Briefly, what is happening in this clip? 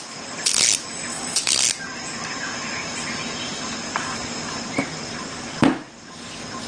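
Small Facom ratchet handle worked by hand.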